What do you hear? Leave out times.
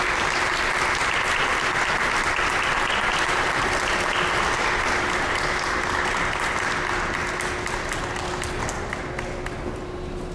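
Audience applauding: many people clapping, starting suddenly, holding steady.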